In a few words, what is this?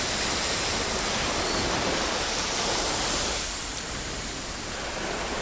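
ocean waves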